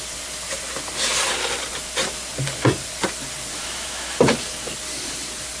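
Cardboard trading-card boxes handled on a table: a soft sliding rustle, then a few light knocks as the box is set down, the two loudest about two and a half and four seconds in.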